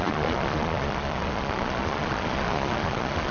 淡水觀海長提, New Taipei City - tide
On the banks of the river, tide, yacht
Zoom H2n MS+XY
New Taipei City, Taiwan, 5 January 2017